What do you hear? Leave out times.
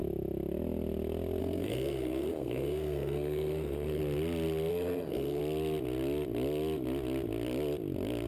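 Dirt bike engine running under way, its pitch rising and falling with the throttle, heard from a helmet-mounted camera.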